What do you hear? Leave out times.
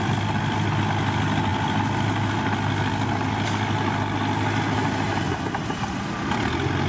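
Caterpillar D3K crawler bulldozer's diesel engine running steadily under working load as it shoves soil.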